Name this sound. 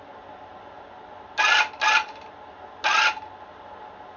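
tufting gun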